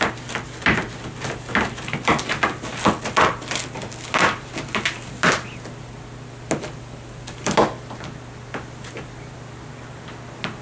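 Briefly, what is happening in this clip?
Munchkin cat's claws catching and scratching on a homemade scratching-board wall as it climbs: an irregular run of quick clicks and scrapes.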